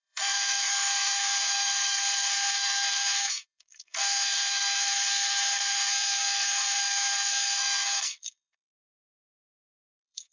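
Small metalworking lathe running with a flat file held against the spinning workpiece: a steady rasping whine in two spells of about three and four seconds, each starting and cutting off sharply.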